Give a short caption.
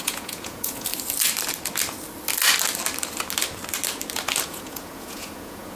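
Plastic packaging crinkling as small hardware parts are handled.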